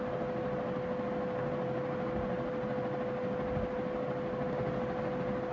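Steady background machine hum: an even hiss with one constant mid-pitched tone, unchanged throughout.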